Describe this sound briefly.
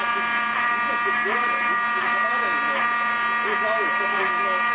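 Apartment building fire alarm sounding continuously as a steady, unbroken buzzing tone, set off by smoke from a pot of ramen left cooking on the stove.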